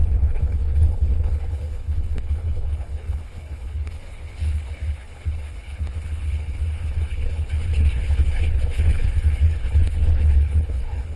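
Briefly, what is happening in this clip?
Low, unsteady rumble of a Jeep driving along a rough dirt trail, picked up by a camera mounted on its hood.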